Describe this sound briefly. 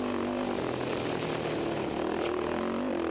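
Racing quad (ATV) engine running hard at speed on a desert dirt trail, its revs rising and falling steadily without letup, heard from an onboard mount with wind and trail noise.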